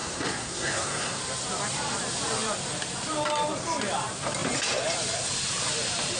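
Noodles and vegetables sizzling on a hot flat steel griddle, a steady frying hiss, as metal spatulas scrape and clack on the plate. Several sharp metal clinks stand out, the loudest about three and four and a half seconds in.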